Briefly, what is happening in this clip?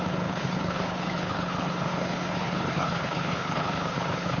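Small single-cylinder engine running steadily at constant speed, driving a coconut-frond shredder.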